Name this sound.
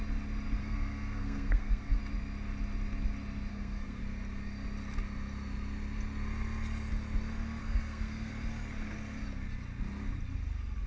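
ATV engine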